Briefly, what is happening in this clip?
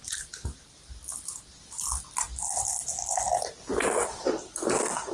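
Close-miked chewing and biting of a crisp, flaky kouign-amann pastry: a dense run of short crackling crunches with mouth sounds.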